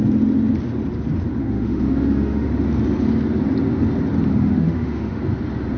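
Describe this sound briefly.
Ford Transit's engine and road noise heard from inside the cabin while it drives along.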